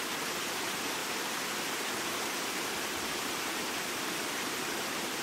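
Small rocky stream running through a short chute between boulders: a steady, unbroken rush of water.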